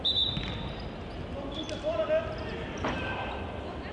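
Indoor football in a sports hall: a ball thuds on the hard floor about three seconds in, among short high-pitched squeaks and a player's shout, all echoing in the large hall.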